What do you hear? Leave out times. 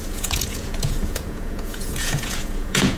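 A stack of glossy trading cards handled in gloved hands: faint clicks and rustles as card edges tap and slide past one another.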